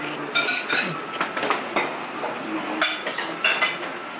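Dishes and cutlery clinking: a string of sharp clinks, several of them ringing briefly, over restaurant background noise.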